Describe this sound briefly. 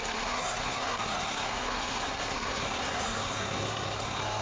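Loud bass from two 18-inch Fi BTL subwoofers on an 800-watt amp, heard inside the truck cab: steady deep bass notes with a harsh buzz over them.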